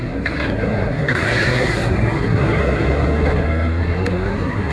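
Motorcycle engine running as the bike pulls away from the roadside, with wind and road noise on the helmet-mounted microphone. A brief hiss comes about a second in, and a steady low engine hum shows from about three seconds in.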